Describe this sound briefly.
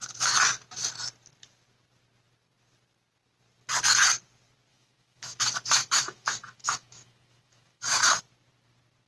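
A stir stick scraping against the inside and rim of a small plastic cup in about six short bursts, scooping out paint to drip onto a coaster.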